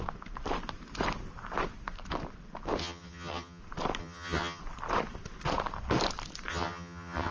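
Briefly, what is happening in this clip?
Footsteps of a hiker walking steadily along a dry dirt forest trail, each step a short crunch, at an even walking pace throughout.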